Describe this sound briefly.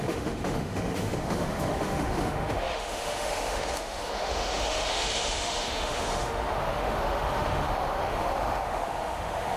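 Freight train of car-carrier wagons rolling past close by, its wheels clicking rapidly over the rail joints.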